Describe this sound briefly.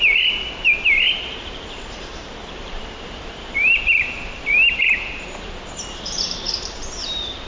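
Wild songbirds singing.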